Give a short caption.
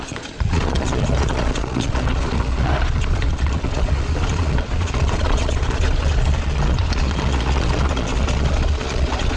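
Mountain bike riding fast down a rocky dirt singletrack, heard from a camera on the rider: tyres rattling over rocks and dirt and the bike clattering, under heavy wind rumble on the microphone.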